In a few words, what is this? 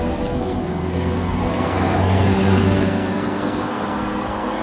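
vehicle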